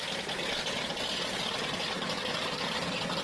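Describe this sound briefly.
Performance powerboat engines idling through their exhausts, one boat after another, the engine note changing abruptly at each cut from boat to boat.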